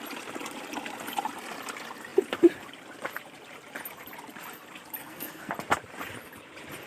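Shallow stream trickling over stones, growing fainter after about three seconds, with footsteps on rocks and a few sharp clacks, the loudest pair about two and a half seconds in.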